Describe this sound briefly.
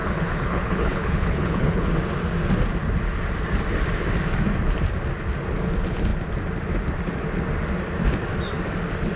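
Road traffic heard from a moving bicycle.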